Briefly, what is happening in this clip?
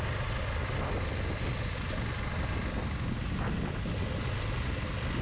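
GY6 150cc four-stroke single-cylinder scooter engine running while the scooter is ridden.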